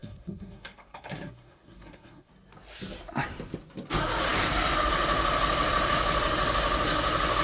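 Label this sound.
starter motor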